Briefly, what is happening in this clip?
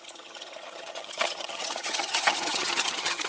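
Mountain bike riding down a rocky, gravelly trail: tyres crunching over loose stones, with frequent sharp knocks and rattles as the bike hits rocks.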